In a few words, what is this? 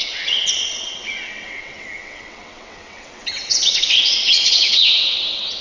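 bird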